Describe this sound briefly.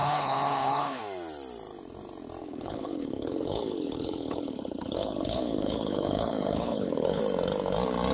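Petrol chainsaw cutting through sengon logs, its engine revving up and down as the throttle is worked.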